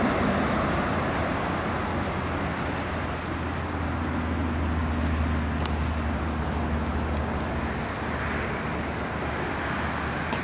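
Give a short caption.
Four-engined Boeing E-4B (747-200) jet on final approach passing low overhead, its turbofans running loud.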